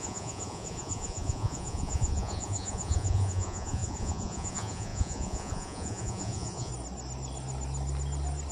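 Steady rush of the flood-swollen Bhadra River flowing fast past a low bridge, with a low rumble underneath. An insect trills throughout in quick, even, high-pitched pulses.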